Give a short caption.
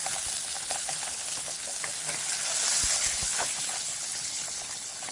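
Crawfish frying in butter in a metal pan, sizzling steadily with scattered crackles.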